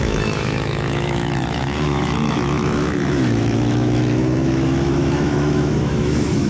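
Honda CRF150L's single-cylinder four-stroke engine running under way on a dirt track. The engine note drops a little about halfway through, then holds steady.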